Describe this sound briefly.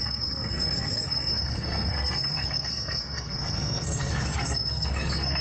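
Steel crawler tracks of a New Holland 235 excavator squealing as the machine works, over a steady low rumble. The high squeal comes in two long stretches.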